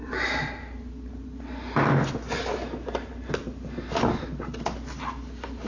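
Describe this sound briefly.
Clicks and knocks of the amplifier back plate of a Monoprice Monolith 15 THX subwoofer being unscrewed and worked loose from its wooden cabinet.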